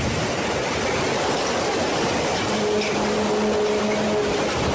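Hurricane Irma's eyewall wind buffeting the camera microphone: a loud, steady rush of wind and rain. About three seconds in, a low hum with a higher overtone sounds for a second or two.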